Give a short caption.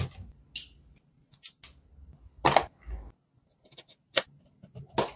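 Irregular clicks, taps and short scrapes from handling a small cardboard retail box and a butterfly knife, as the knife slits the box's seal sticker and the flap is opened.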